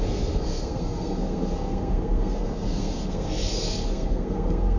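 Low, steady in-cabin rumble of a Mercedes-Benz GL-Class crawling slowly along a rough dirt track. A brief high scraping hiss comes about three and a half seconds in, with a fainter one about half a second in.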